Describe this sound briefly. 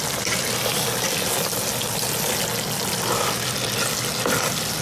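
Taro leaves cooked down in coconut milk sizzling and bubbling in a metal pot while a ladle stirs them, the ladle knocking sharply against the pot several times.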